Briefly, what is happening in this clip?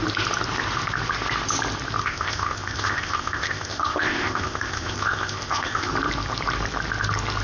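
Thick mustard-paste curry simmering in an aluminium kadai, faint bubbling with many small pops.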